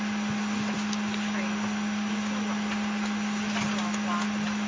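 Steady hum in the cabin of a parked turboprop airliner, one unchanging low tone, with faint passenger chatter and a few small clicks.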